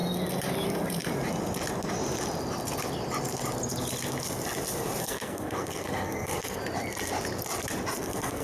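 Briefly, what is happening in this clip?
Footsteps on a woodland dirt path with scattered small clicks of twigs and dry leaves underfoot, against quiet outdoor ambience.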